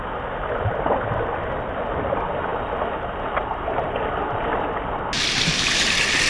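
Water sloshing and washing around a camera held at the water's surface in small, choppy surf, heard muffled at first. About four and a half seconds in it turns suddenly brighter and fuller, with a few sharp splashes near the end.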